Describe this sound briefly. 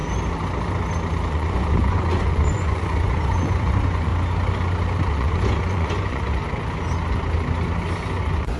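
Diesel engines of Scania dump trucks and a CASE CX210B excavator running steadily.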